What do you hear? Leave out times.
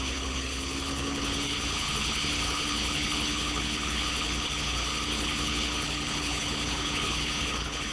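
Xenon gyrocopter's piston engine and pusher propeller running at a steady note under heavy wind buffeting on the microphone.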